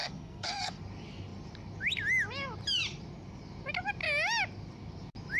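A pet parrot calling in a string of short, squawky calls and mimicked word-like sounds, each with a wavy, swooping pitch, about six in all with short gaps between.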